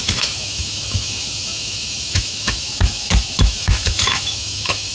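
Short wooden-handled blade stabbing and scraping into soil: a single strike about half a second in, then a quick run of about a dozen strikes in the middle.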